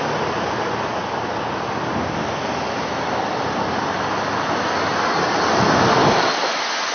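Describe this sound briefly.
Road traffic: cars driving over the railroad crossing one after another over a steady engine hum.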